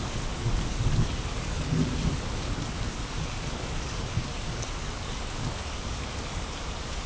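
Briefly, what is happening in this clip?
Steady rain with thunder rumbling.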